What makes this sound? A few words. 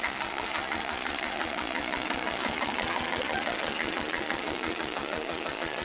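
tractor engine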